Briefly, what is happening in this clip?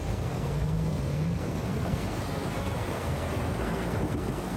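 Off-road 4x4 pickup driving through a shallow river crossing.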